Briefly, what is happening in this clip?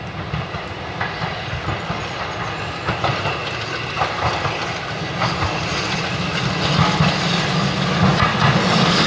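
GWR steam railmotor No. 93 running past.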